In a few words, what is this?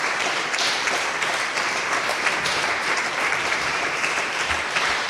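applause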